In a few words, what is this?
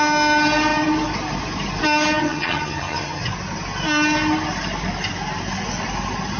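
train horn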